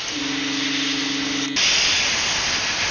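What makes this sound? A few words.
airbrush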